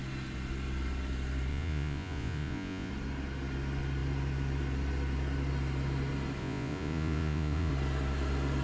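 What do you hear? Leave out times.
Yanmar compact tractor's diesel engine running steadily while its front loader works a dirt pile.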